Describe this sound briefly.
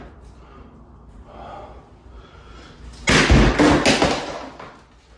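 An axe striking an old Scorpion motorcycle helmet on a wooden floor.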